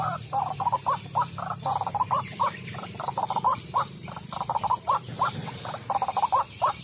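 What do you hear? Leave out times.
White-breasted waterhen (ruak-ruak) calling.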